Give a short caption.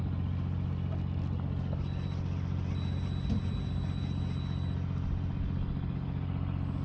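Fishing boat's engine running steadily, a deep hum.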